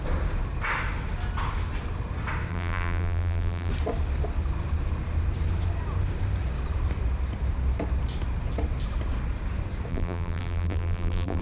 BiHu Park, Taipei City - Construction works of art
Construction works of art, Aircraft flying through, Walking to and from the sound of the crowd
Taipei City, Taiwan